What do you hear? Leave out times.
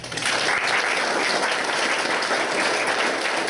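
Audience applauding.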